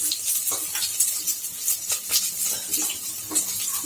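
Chopped small onions sizzling in hot sesame oil in a clay pot, with a spoon stirring and scraping against the pot at irregular moments.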